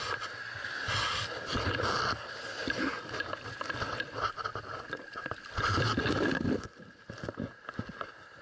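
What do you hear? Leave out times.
Muffled scraping, rubbing and knocking of the camera against a scuba diver's regulator hoses and gear as the diver moves, with irregular clicks over a surging wash of noise.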